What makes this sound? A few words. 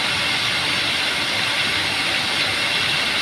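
water splashing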